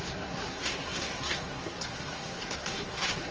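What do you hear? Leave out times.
Wet mud squelching and slapping under a body crawling and rolling through it: scattered short, soft splats.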